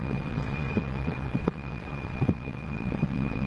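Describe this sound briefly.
Four-engine Boeing 747 freighter at takeoff thrust, accelerating down the runway and climbing out.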